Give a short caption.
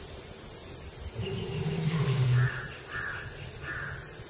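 Outdoor ambience with birds chirping and a thin steady high tone that comes and goes.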